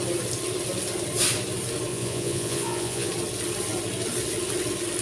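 A steel spoon scraping ground spices off a plate into a clay pot, with one brief scrape about one and a half seconds in, over a low steady hum.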